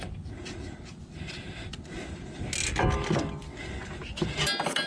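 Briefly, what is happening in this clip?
Metal hand tools and brake parts clinking and clattering.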